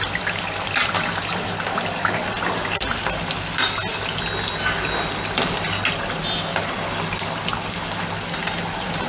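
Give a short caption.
Samosas deep-frying in hot oil in a steel kadhai on medium flame: a steady crackling sizzle with scattered sharp pops and clicks, over a low steady hum.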